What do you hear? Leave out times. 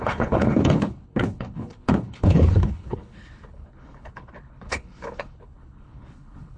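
Pressure-washing gear being handled in a pickup truck bed: bursts of clattering and thuds as hose reels and equipment are lifted and set down. Later come scattered clicks and one sharp knock.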